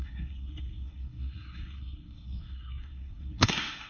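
A single rifle shot, sharp and loud, about three and a half seconds in, fired to finish off a wounded nutria that is still twitching. A low steady rumble runs underneath.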